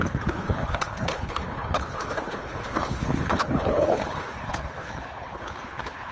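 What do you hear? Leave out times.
Skateboard wheels rolling on a concrete skatepark surface, a steady rumble broken by many scattered sharp clicks and knocks.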